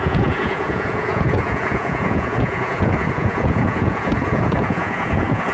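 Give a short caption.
Moving express train heard from an open window.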